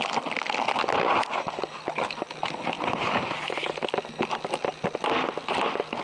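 Cardboard shipping box being opened and handled: a dense, irregular run of crackles, scrapes and rustles from the cardboard and its packaging.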